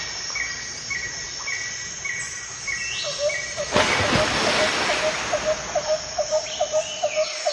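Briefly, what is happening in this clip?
Birds chirping and calling over and over, with a steady high insect drone beneath them.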